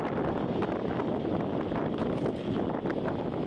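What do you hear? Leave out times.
Wind buffeting the microphone of a camera riding on a moving bicycle, a steady rushing noise, with many small rattling clicks from the ride over a rough road surface.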